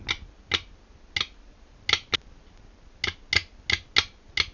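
Typewriter-style key strikes, about ten sharp clicks at uneven intervals over a steady hiss, one click for each letter of a title typing onto the screen.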